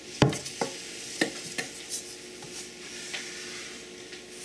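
Wooden lefse stick tapping and scraping against a lefse griddle and pastry board as potato lefse rounds are flipped and lifted: several light taps, most of them in the first two seconds, with fainter ones later.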